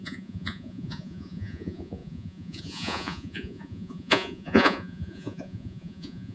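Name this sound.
desktop computer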